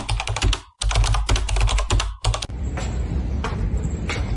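Rapid clatter of keyboard typing in two runs that stop about two and a half seconds in, followed by a few isolated clicks over a low rumble.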